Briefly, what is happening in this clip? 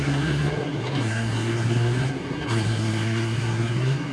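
Eicher diesel tractor engine running hard close by, its pitch rising and falling as it tips its loaded trolley.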